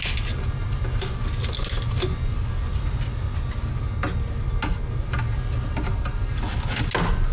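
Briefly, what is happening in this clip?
Screwdriver prying and scraping at a freshly cut seam in a steel motorcycle exhaust head pipe: irregular metallic clicks, taps and short scrapes.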